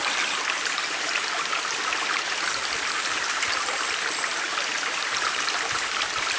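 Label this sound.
stream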